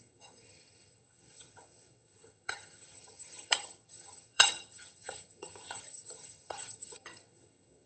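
Steel spoon stirring and scraping a coarse spice-and-mustard-oil mixture in a bowl, with a run of sharp clinks and knocks of the spoon against the bowl. The clinks come sparsely at first and thicken from about two and a half seconds in, the loudest a little past halfway.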